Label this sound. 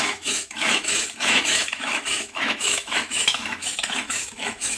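food chopper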